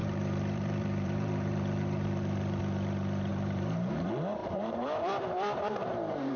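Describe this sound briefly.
Lamborghini Aventador SVJ's V12 idling, its note shifting slightly now and then.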